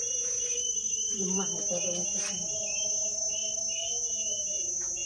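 Steady high-pitched insect drone of crickets or cicadas, with rows of short repeating chirps, and faint low voice-like sounds underneath.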